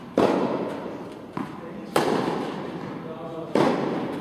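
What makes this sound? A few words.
tennis racquet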